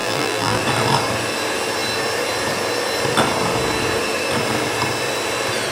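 Handheld electric mixer running steadily with a whine, its beaters creaming butter and powdered sugar in a glass bowl, with one brief knock about three and a half seconds in.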